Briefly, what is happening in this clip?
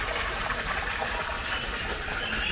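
Birds chirping now and then over steady outdoor background noise.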